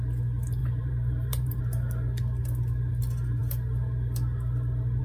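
Steady low electrical hum with faint, scattered clicks and crinkles of paper being picked at with a craft knife and peeled by hand.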